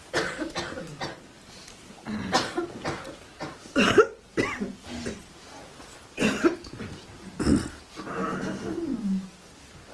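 People in a quiet room coughing and clearing their throats, about eight short separate sounds, the loudest about three and a half seconds in, with a longer sound falling in pitch near the end.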